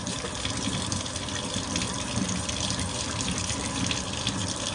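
Kitchen tap running in a steady stream into a stainless steel sink, with one sharp knock near the end.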